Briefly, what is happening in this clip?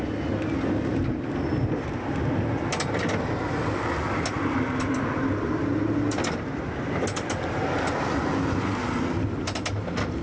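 Vintage 1904 ASEA-built SSB A2 tram running along its rails: a steady rumble with a low humming tone and scattered sharp clicks from the wheels on the track.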